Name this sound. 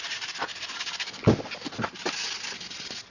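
sandpaper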